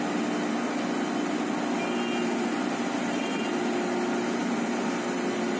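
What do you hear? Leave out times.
Dechangyu FC IV 3600 high-speed tissue slitting machine running at about 800 metres a minute: a steady whirring rush of rolls and paper, with a low hum that swells and fades now and then.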